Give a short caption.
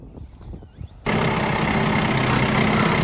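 A walk-behind garden seed planter rattling and clicking as it is pushed through tilled soil.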